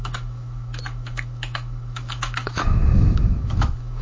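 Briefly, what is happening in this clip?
Typing on a computer keyboard: irregular runs of quick key clicks.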